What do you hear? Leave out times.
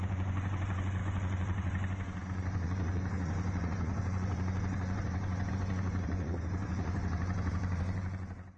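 Fishing boat's engine running steadily under way, a loud low drone.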